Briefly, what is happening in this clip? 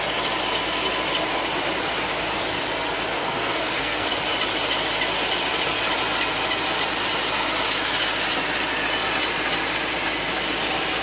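Engine-driven log sawmill running steadily: the engine's hum is mixed with the hiss of the saw blade cutting hard, dry timber.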